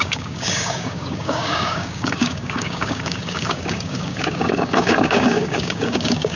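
Water splashing and trickling, with many short sharp splashes and knocks that come thickest about five seconds in.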